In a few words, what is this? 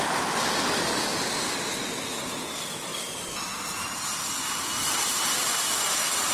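jet engine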